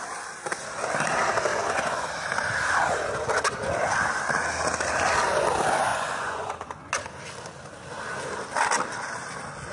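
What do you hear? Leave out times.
Skateboard wheels rolling and carving through a concrete bowl, the rumble swelling and fading with each pass, with a few sharp clacks.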